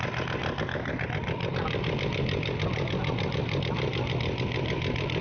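Boat engine running steadily under way, with a fast, even chugging.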